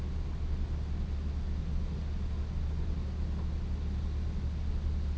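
Automatic car wash heard from inside the car: a steady, muffled low rumble of the wash machinery and water on the body, as the rotating top brush sweeps over the glass roof.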